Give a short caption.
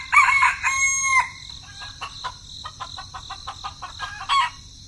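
A tractor engine runs in three stretches.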